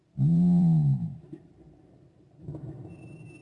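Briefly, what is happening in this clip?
A shooter's drawn-out call for the target.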